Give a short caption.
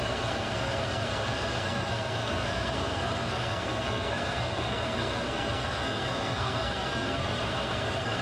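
Steady running noise of a vehicle travelling along a highway, heard from on board: a constant low hum with road noise that holds level throughout.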